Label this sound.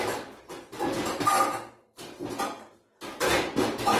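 pots and pans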